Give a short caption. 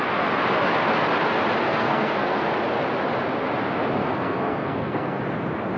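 Formation of RAF Eurofighter Typhoon jets flying low overhead.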